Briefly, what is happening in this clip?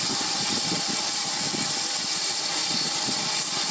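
GWR 5600 class 0-6-2 tank locomotive No. 5619 standing at a water crane while its tank is filled: a steady, loud hiss.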